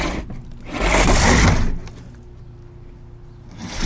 scraping-sandy
A sandy, scraping sound I used in one of my audiobooks. Do what you want with it.